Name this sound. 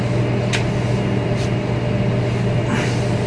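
machine hum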